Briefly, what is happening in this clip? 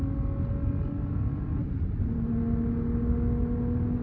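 Audi B5 S4's twin-turbo 2.7-litre V6 accelerating in the cabin, its engine note climbing slowly in four separate pulls with breaks between them, over a steady low road and engine rumble.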